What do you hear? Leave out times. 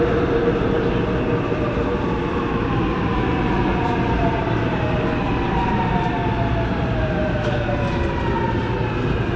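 Subway train running through a tunnel: a steady rumble of wheels on rail under the electric traction motors' whine.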